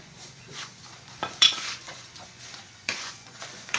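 A few sharp wooden knocks and clacks from the slats of a wooden bed frame as a child leans and pushes on them. The loudest comes about one and a half seconds in, with more near three and four seconds.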